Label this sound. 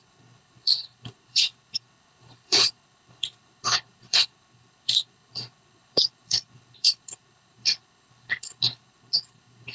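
adhesive dots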